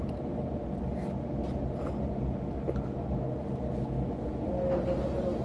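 Eating noodles with chopsticks: faint clicks and chewing over a steady low hum.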